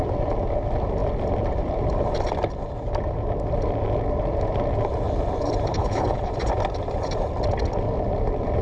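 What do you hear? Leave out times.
Mountain bike ridden fast on a dry dirt track: steady wind buffeting on the action camera's microphone mixed with tyre rumble on the gravel, with a few sharp knocks.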